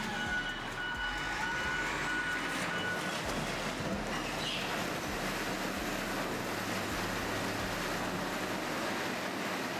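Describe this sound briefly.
Wheel loader's diesel engine running under load as its bucket pushes through concrete walls, with concrete breaking and rubble falling.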